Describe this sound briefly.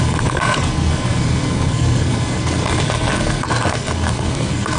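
Guinea pigs chewing pieces of carrot: irregular crisp crunches and clicks of their teeth.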